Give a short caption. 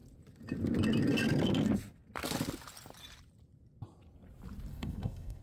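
Glass breaking and shattering several times, crunching and clinking.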